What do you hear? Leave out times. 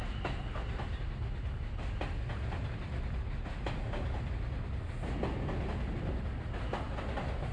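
R142-family subway train pulling out. Its propulsion motors whine in stepped tones.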